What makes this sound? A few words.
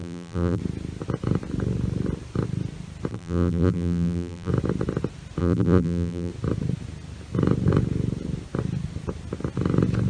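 cat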